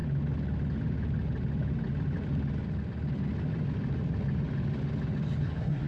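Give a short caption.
Hunslet narrow-gauge diesel locomotive's engine running steadily as it hauls along the track, heard from the cab.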